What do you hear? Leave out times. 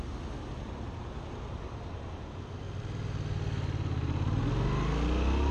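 Yamaha FZ-07's parallel-twin engine on its stock exhaust, heard from the rider's seat over wind noise.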